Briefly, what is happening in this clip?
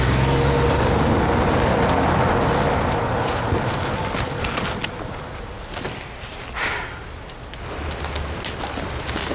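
A van driving off.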